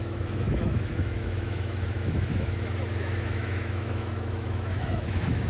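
A steady engine drone mixed with the rushing hiss of fire hoses spraying water onto a burning fishing boat. The sound cuts out briefly about a third of half a second in.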